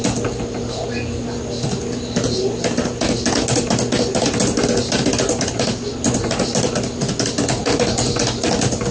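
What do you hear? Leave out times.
Typing on a laptop keyboard.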